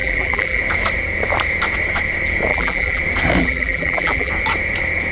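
Crickets trilling steadily in one continuous high-pitched tone, with scattered light clicks of chopsticks and glasses from people eating at the table.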